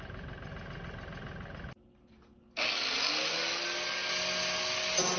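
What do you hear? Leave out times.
A tractor engine runs steadily while it carries the tank.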